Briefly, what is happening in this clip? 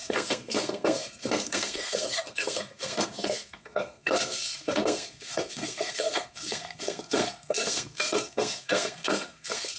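Wooden slotted spatula stirring and scraping dry beaten rice flakes (aval) as they roast in a little ghee in a metal pot: a quick, uneven run of scrapes and rattles against the pot.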